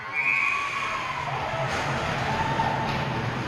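A siren-like goal horn wailing for a goal, starting about half a second in and sliding slowly lower, over rink noise.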